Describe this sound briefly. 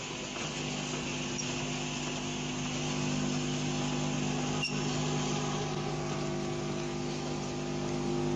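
Balloon packing line, a vertical form-fill-seal machine with a multihead weigher and vibratory feeder, running.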